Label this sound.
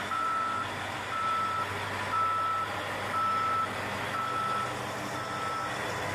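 backup alarm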